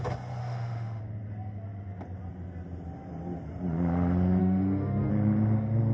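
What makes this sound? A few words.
starter motor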